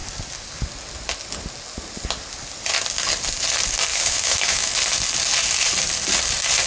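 Minced beef frying in a pan: a steady sizzle with scattered small pops. About two and a half seconds in it gets suddenly louder as a spatula stirs tomato paste through the hot meat.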